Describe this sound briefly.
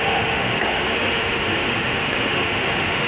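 Steady background hiss with a handful of short, sharp clicks at irregular intervals.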